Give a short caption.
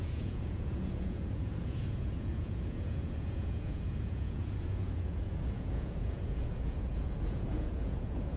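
Autorack freight cars rolling past on steel wheels: a steady low rumble of wheels on rail.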